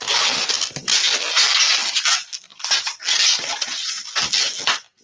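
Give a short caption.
Latex 260 modelling balloons squeaking and rubbing against each other as they are bent into a loop and twisted onto an ear twist, in repeated squeaky bursts with short breaks.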